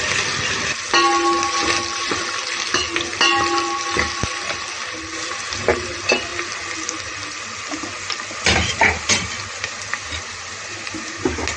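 Chopped onion and green chilli frying in hot oil in a steel pot, a steady sizzle, while a metal ladle stirs and clinks against the pot now and then, the first clink ringing briefly. A cluster of sharper ladle clinks comes about three-quarters of the way through.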